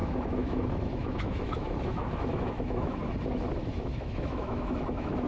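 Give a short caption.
Passenger train coach running at speed, heard from beside an open window: a steady rumble of wheels on the rails with a faint hum and a few brief clicks.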